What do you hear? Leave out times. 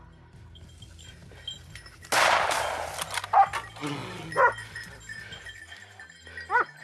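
Hunting dogs baying a wild boar in the brush.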